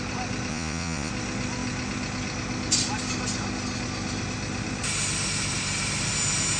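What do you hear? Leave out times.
Heavy mobile crane's diesel engine running steadily as it holds a suspended precast concrete beam.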